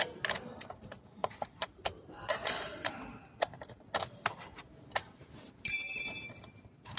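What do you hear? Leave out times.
Small sharp clicks and taps of plastic and metal parts being handled while an e-bike's rear tail light and its mounting bracket are worked on by hand.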